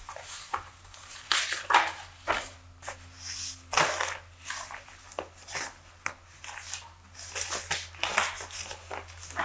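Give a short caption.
Newspaper pages being turned and handled, crisp rustling and crinkling in repeated bursts with short pauses between.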